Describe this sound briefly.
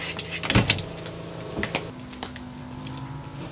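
Metal-framed glass door being pulled shut: a cluster of handle and latch clicks.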